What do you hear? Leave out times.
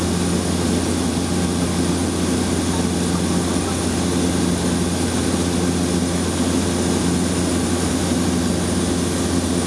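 Small propeller aircraft's engine and propeller droning steadily from inside the cabin in level flight, a constant low hum with a few steady tones above it and no change in pitch.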